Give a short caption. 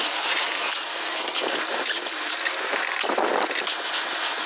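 Pliers clicking and scraping on metal as the old twisted cowl lacing nails are gripped and levered out one after another.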